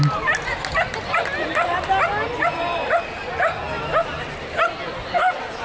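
A small dog, a dachshund, yapping over and over in quick, high barks, about two or three a second.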